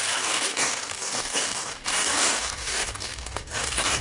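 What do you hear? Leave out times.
Grey plastic mailer bag crinkling as it is handled and cut open with scissors.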